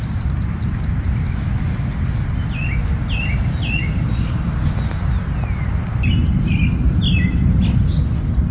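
Small birds chirping in short, downward-sliding calls, a few at a time, over a steady low rumble that grows louder about two-thirds of the way through.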